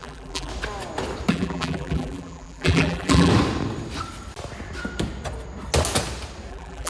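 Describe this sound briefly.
A series of knocks and thuds from racing bucket seats being handled and set down in a stripped car interior.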